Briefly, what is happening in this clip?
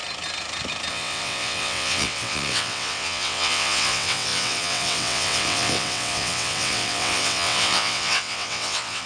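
Diesel tractor engine running steadily under load while its rear-mounted soil grinder churns through earth and turf, a continuous mechanical clatter over the engine hum. Several sharp knocks stand out along the way, as hard bits strike the grinder.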